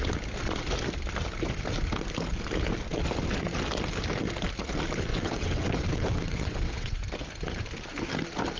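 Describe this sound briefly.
Mountain bike riding down a rocky, loose-gravel singletrack: tyres crunching over stones and the bike rattling with frequent clicks and knocks, over a steady rumble of wind on the microphone.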